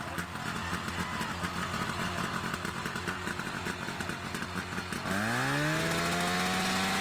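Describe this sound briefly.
Portable fire pump's engine running.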